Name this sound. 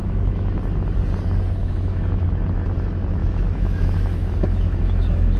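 car interior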